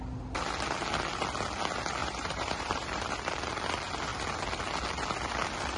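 Steady rain pattering, heard from inside a fishing bivvy, starting suddenly about half a second in.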